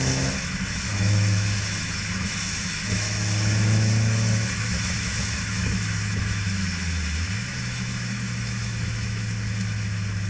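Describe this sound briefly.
Exhaust note of a Mini Cooper R56 four-cylinder engine through a Cobra Sport resonated stainless-steel cat-back exhaust, heard at the twin tailpipes while driving. The note climbs with the revs and drops back sharply several times.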